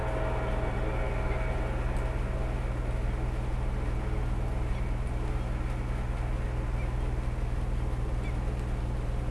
Soundscapes > Urban
AMBCnst Calm Sunday at the Verkö industrial area with light rain, Karlskrona, Sweden
Recorded 14:05 21/04/25 On this rainy Sunday there’s very few people around, rarely any cars. In the beginning a construction elevator descends. Afterwards there’s little activity in the background; Some seagulls, the outflow of a ventilation duct, and other quiet activity. The recording is made at a desolate bus station and thus the sound of rain falling on the plastic roof is heard. Zoom H5 recorder, track length cut otherwise unedited.
Daytime, Elevator, Light, Rainy, Duct, Industry, Ambience, Field-Recording, Rain, Ventilation, Sunday, Seagulls, Station, Sweden, Verk, Karlskrona, Dripping